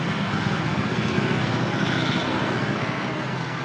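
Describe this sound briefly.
Road traffic.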